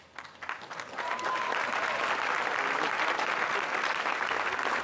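Large audience applauding: the clapping starts about half a second in, swells over the next second and then holds steady.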